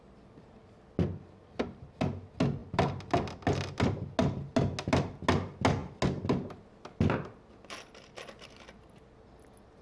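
Rubber mallet tapping 1/4-inch carriage bolts through the pre-drilled holes of a wooden chair frame: about twenty quick strikes, roughly three a second, ending in one harder blow. A single knock comes right at the start and a few light clicks follow near the end.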